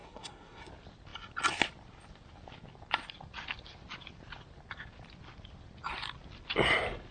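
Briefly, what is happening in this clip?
Spoon stirring a salad of cucumber, tomato and mayonnaise in a small metal bowl.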